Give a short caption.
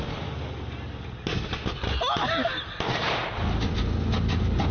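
Old water truck's engine running rough under hard acceleration, spitting and sputtering with clusters of sharp backfire pops and bangs: a misfiring engine that sounds to be running on only four of its cylinders.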